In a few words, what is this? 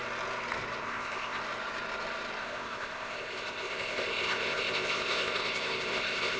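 milling machine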